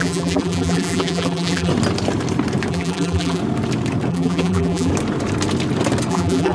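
Boat engine idling steadily under irregular taps and knocks as fish and hooks hit and flap in a plastic fish crate while the rig is hauled in.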